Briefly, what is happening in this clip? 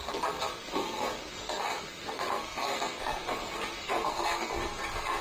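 Cockatiel giving rapid, rasping chattering calls in a run of short bursts while rubbing itself against a perch toy, a sign of sexual self-stimulation.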